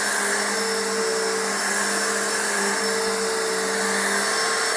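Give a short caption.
Bissell PowerForce bagless upright vacuum running on carpet.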